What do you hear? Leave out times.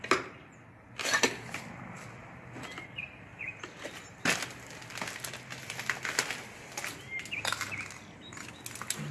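Footsteps crunching over broken glass and debris on a tiled floor: irregular sharp crunches and clicks.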